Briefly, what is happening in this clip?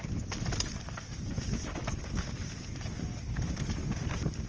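Wind rumbling on a helmet-mounted camera's microphone during a fast downhill mountain-bike run, with tyres rolling over loose dirt and the bike clattering and knocking over rough ground.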